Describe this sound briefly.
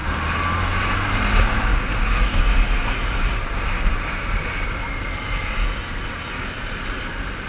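Honda Gold Wing 1800's flat-six engine running as the motorcycle rides along.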